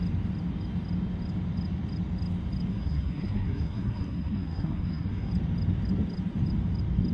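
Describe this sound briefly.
Distant diesel locomotive air horn sounding for crossings.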